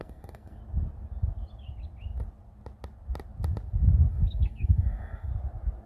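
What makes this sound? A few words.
wind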